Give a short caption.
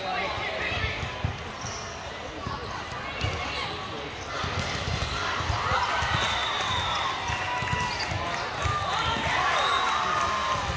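Indoor volleyball play: a volleyball struck in passes, sets and hits, and sneakers squeaking briefly on the sport court, over constant talking and calling from spectators and players.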